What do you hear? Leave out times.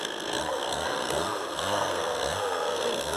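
Stihl two-stroke chainsaw running continuously and cutting into a softwood log, its engine pitch rising and falling again and again as the throttle and cutting load change.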